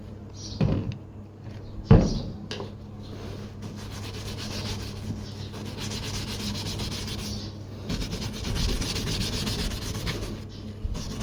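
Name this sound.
scrubbing brush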